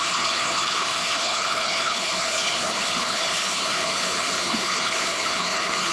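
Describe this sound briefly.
Steam locomotive, an LBSCR Terrier 0-6-0T tank engine, hissing steam steadily.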